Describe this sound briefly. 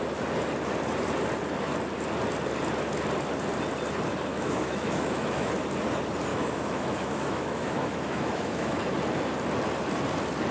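SM-2 rail snow-removal train running steadily: a constant loud mechanical din.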